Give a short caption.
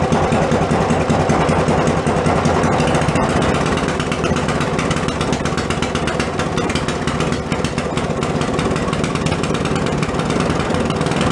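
Antique Briggs & Stratton single-cylinder gas engine running.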